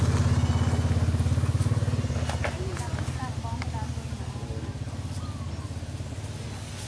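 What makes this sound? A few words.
vehicle engine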